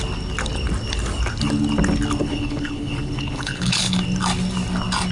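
Crunching of fried krupuk crackers being bitten and chewed, a scatter of short crisp cracks, the loudest about four seconds in.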